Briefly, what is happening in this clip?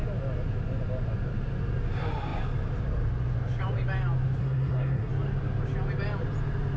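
Semi truck's diesel engine running steadily under way, a constant low drone heard from inside the cab.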